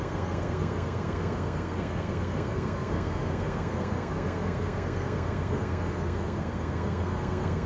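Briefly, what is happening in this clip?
Engine and road noise of a Toyota vehicle heard from inside the cabin as it drives a winding mountain highway: a steady low engine hum that steps in pitch now and then.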